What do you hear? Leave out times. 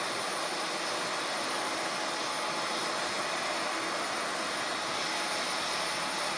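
Lockheed C-5M Super Galaxy's General Electric CF6-80C2 (F138) turbofan engines running: a steady, even rush of jet noise with a constant whine over it.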